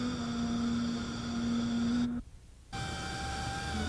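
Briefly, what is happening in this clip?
Straight dental handpiece with a bur running with a steady whine, its pitch wavering slightly as it grinds a tooth.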